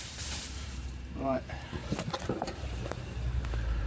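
A man's short murmur, then a few light clicks and knocks.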